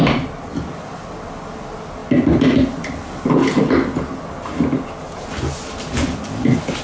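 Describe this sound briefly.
Wooden Quadrilla marble-run blocks and rails being set in place, a string of separate knocks and clacks.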